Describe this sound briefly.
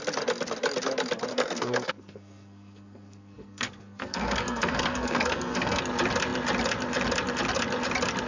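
Industrial sewing machines stitching leather and a shoe with rapid strokes.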